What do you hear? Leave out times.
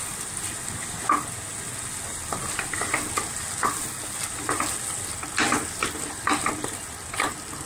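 Wooden spatula stirring and scraping frying onions and tomato in a pressure cooker, over a steady sizzle of hot oil.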